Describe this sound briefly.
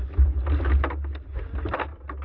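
Low rumble of wind and water buffeting a camera mounted on the deck of a hydroplane at rest on the water, with frequent irregular knocks and splashes of water slapping against the hull.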